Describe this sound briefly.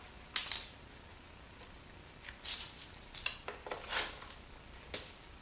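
Sharp clicks and taps of hard plastic and a small screwdriver as the casing of a CD/tape player is handled and probed for hidden screws.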